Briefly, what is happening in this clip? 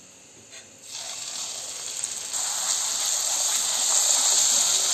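Puris deep-frying in hot oil.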